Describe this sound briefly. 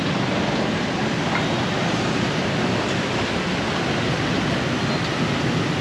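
Steady noise of busy street traffic, thick with motorbikes passing close by.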